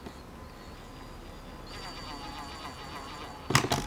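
Cordless impact driver run in a short burst near the end, a quick rattle of impacts as it drives a screw into the lid of a wooden hive box.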